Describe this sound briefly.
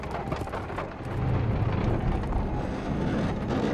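Horse-drawn carriage rolling through a gateway.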